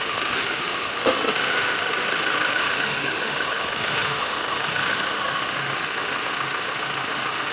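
LOVOL 1054 tractor's diesel engine running steadily at low revs as the tractor creeps forward, rolling its front wheel onto a portable platform scale.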